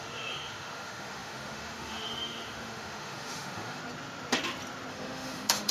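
Busy street-stall din of traffic and voices, with two sharp clinks a little over a second apart about two-thirds of the way through.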